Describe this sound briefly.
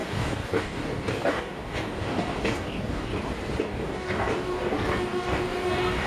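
Passenger coach wheels of a moving train rumbling and clattering over rail joints, heard through an open coach door.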